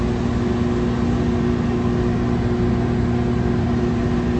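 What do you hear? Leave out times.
Steady hum of running equipment: a low, even electric drone under a faint hiss, unchanging throughout.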